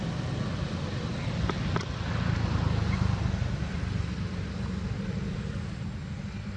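Steady low outdoor background rumble with a couple of faint clicks about two seconds in, cutting off suddenly near the end.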